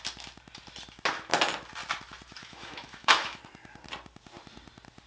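A handful of sharp clicks and knocks from small plastic parts and metal tweezers being handled on a desk mat, the loudest about three seconds in.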